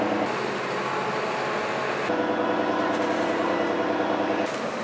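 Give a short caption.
Hitachi excavator's diesel engine running steadily at high revs while it works. Later it gives way to loud, irregular crashing and rumbling as the brick walls and roof come down.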